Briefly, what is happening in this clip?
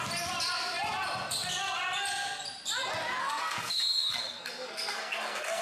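Basketball game sounds in a gym: the ball bouncing on the hardwood court with many short knocks, amid indistinct voices of players and spectators, all echoing in the large hall.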